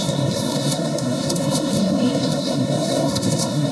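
Steady, dense background noise of an exhibition hall, with scattered faint clicks.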